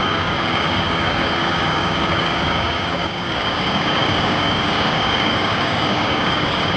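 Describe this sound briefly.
Yamaha MT-15's 155 cc single-cylinder engine running at road speed, heard onboard under a steady rush of wind and road noise.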